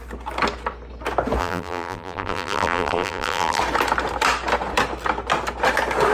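Hands handling items in a cardboard subscription box: tissue paper and shredded paper filler rustling, with a run of irregular clicks and taps from about a second in.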